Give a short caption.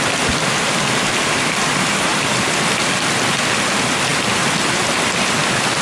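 Steady splashing of running water: spring water pouring from a pipe into a tank, with a creek flowing alongside.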